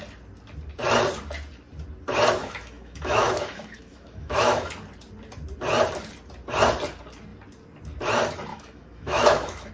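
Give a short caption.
Hamilton Beach Power Elite blender pulsing on a jar of crushed ice, strawberries and lemonade.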